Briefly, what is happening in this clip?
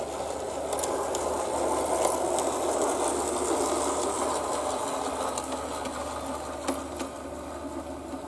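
Bachmann G scale Peter Witt streetcar running on garden railway track: a steady rumble of wheels and motor with a low hum and a few faint clicks.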